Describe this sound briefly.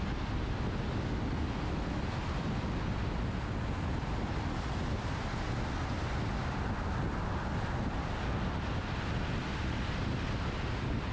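Steady road noise of a car driving at highway speed on a wet road: tyre hiss and wind, even and unbroken, heard from inside the car.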